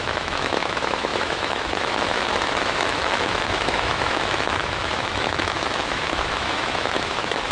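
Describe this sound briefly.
Steady rain falling, with many individual drops ticking sharply over the even hiss of the downpour.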